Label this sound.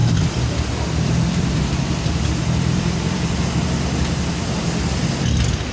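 car engine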